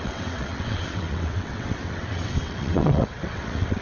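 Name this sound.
jet engine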